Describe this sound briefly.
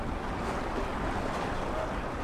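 A small passenger water taxi under way: a steady rush of water along the hull and wake, with a low hum from the boat's drive underneath and wind on the microphone.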